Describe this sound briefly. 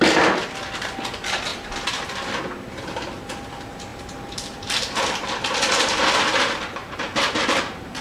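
Brownie-mix packaging being opened and handled at a kitchen counter.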